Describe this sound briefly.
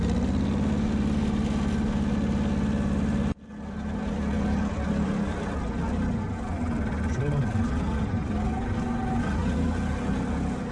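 Tractor engine running loud and steady as the tractor drives over a field.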